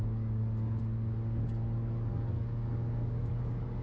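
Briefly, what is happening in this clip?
Tuned VW Polo GT TSI's 1.2-litre turbocharged four-cylinder engine and full-system exhaust with a Remus valvetronic muffler, running with a steady low drone while the car is driven.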